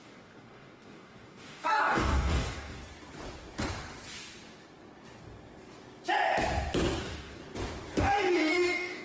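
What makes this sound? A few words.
karate practice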